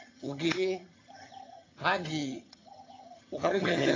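A dove cooing in the background: a short, faint call repeated about three times, between louder bursts of men's voices.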